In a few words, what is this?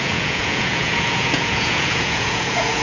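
background noise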